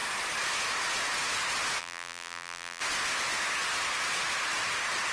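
Loud, steady audience applause with a harsh, hissy edge, welcoming a lecturer to the lectern.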